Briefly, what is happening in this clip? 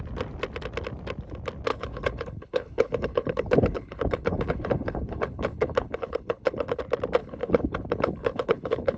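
Fingernails scratching and tapping rapidly on the hard plastic lid of a tackle box.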